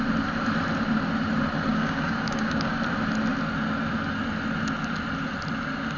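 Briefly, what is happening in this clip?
Jawa motorcycle riding at road speed: steady engine and road noise mixed with wind rush on the microphone.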